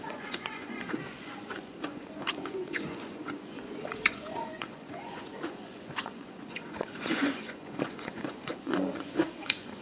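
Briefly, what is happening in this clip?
Chewing and mouth sounds picked up close on a lapel microphone.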